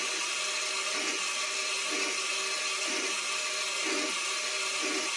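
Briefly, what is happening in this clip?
Slotting machine cutting a keyway in the bore of a 40Kh steel gear blank.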